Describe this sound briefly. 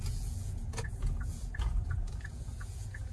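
Low, steady rumble of a car driving, heard from inside the cabin, with a few faint scattered clicks.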